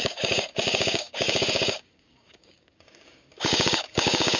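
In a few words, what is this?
airsoft rifle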